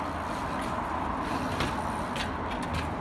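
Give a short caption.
Steady rumble of street traffic, with a few sharp knocks as a trials bike's tyres land hops on stone ledges.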